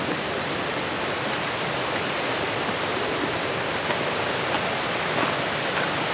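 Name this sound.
stream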